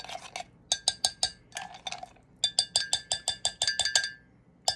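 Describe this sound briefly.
Spoon stirring thick batter in a mug.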